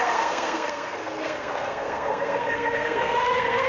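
Several electric radio-controlled racing boats running at speed: the high-pitched whine of their motors wavers in pitch over the hiss of spray, with a lower tone sliding down in the middle.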